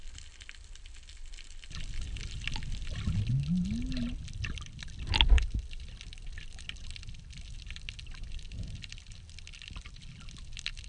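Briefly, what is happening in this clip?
Underwater sound picked up by an action camera in its housing.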